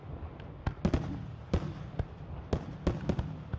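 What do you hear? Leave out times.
Aerial firework shells bursting one after another: sharp bangs, each trailed by an echoing rumble.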